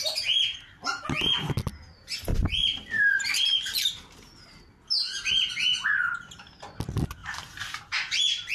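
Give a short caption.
Small parrots in an aviary calling over and over with short, harsh chirps and squawks, many of them falling in pitch.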